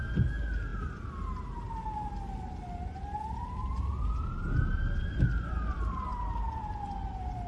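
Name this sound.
siren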